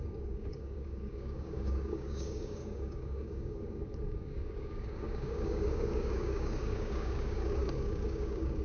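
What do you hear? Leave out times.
Wind buffeting the microphone of a bicycle-mounted camera, with steady tyre rumble on asphalt.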